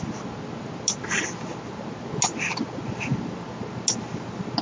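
Computer mouse clicking while placing the points of sketch lines: three sharp clicks about a second and a half apart, with a few fainter ticks between, over near-silent room tone.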